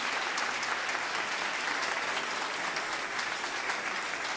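Audience applauding steadily, a hall full of hands clapping.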